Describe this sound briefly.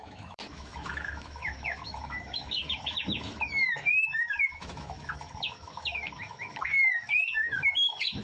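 Female white-rumped shama calling to a male.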